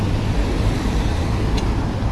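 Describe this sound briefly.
City street traffic.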